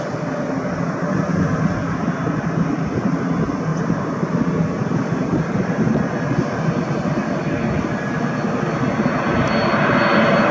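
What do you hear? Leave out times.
Boeing 747-400 cabin noise during landing: a steady rumble and rush of air.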